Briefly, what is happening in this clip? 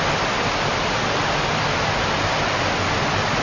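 Steady rain falling on open water: an even, unbroken hiss with no single drops standing out.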